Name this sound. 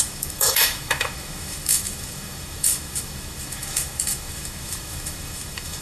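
hand tools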